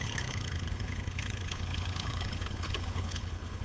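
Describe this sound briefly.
ATV engine running while the machine is ridden, its pitch changing with the throttle, with a few knocks and rattles over rough ground.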